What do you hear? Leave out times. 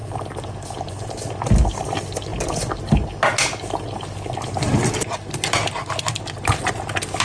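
Pot of goat and tomato stew bubbling on the stove.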